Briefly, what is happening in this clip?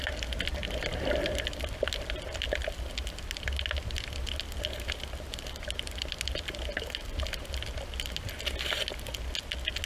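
Underwater ambience heard through a camera's waterproof housing: a steady low rumble of moving water with many scattered sharp clicks and crackles.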